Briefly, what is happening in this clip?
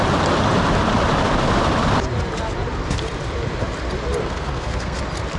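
Mountain stream rushing over rocks.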